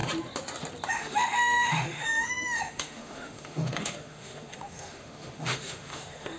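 A rooster crows once, a pitched call of about two seconds that dips at the end, starting about a second in. Light clicks of spoons on plates are heard, with a soft low thump repeating about every two seconds.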